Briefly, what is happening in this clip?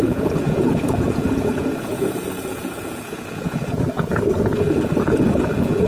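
Scuba regulator breathing underwater.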